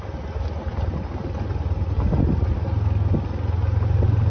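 Motorcycle engine running as the bike rides along a rough dirt track, a steady low drone that gets louder about two seconds in.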